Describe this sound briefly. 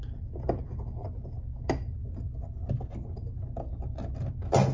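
Small metallic clicks and taps of parts being handled as the springs are worked off a golf cart motor's brush holder.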